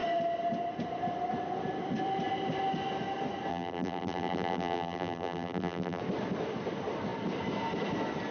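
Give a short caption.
Southeastern Class 375 Electrostar electric multiple unit pulling away from the platform.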